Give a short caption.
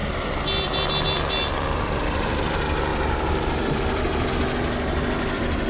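Car horns honking in slow traffic.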